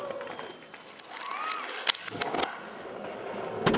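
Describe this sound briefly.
Skateboard wheels rolling on concrete, broken by sharp clacks of the board popping and slapping down on landings, several times over.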